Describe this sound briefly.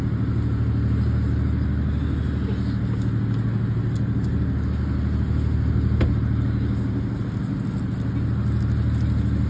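Boat engine idling with a steady low drone.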